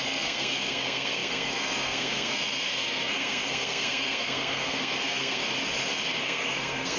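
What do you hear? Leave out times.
Steady drone of aircraft engines running, with no pauses.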